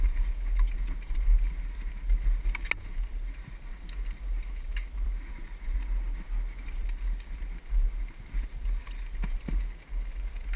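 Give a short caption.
Mountain bike riding down a forest trail, heard through a helmet-mounted camera.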